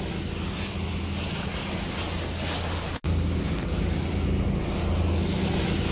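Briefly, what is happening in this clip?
Fishing boat's engine running steadily with a low hum, under the rush of water churning and foaming along the hull.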